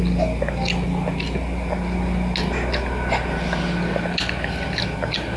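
A small child chewing rice and fried egg eaten by hand, with scattered sharp clicks of eating and handling food, over a steady low hum.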